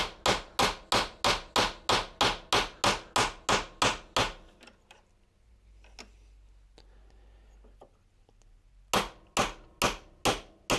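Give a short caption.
Hammer tapping a steel socket to drive the armature shaft of a Shurflo 12 V pump motor out of its seized bearing.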